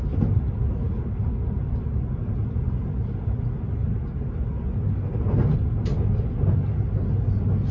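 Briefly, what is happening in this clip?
Steady low rumble and running noise of the Kintetsu Hinotori (80000 series) electric express train travelling at speed, heard inside the passenger cabin.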